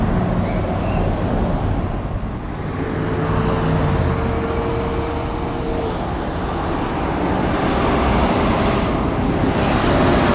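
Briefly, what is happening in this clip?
Loaded log trucks with multi-axle log trailers passing close by: heavy diesel engines running and tyres rolling on the road.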